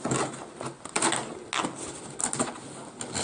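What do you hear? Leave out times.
Cardboard box being opened by hand: irregular scrapes, rubs and sharp taps of card as the lid is lifted off and the inner flaps handled.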